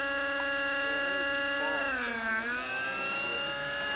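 Nitro-engined RC helicopters flying overhead: a steady, high engine-and-rotor whine. About two seconds in the pitch dips and climbs back within about a second.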